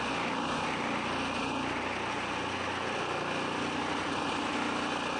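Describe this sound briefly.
Concrete block making machine running, its vibrating mould table shaking the concrete with a loud mechanical rattle.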